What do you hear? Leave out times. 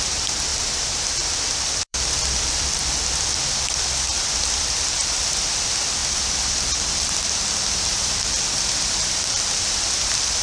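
Steady rain falling on forest foliage, an even hiss with an occasional sharp drip-like tick.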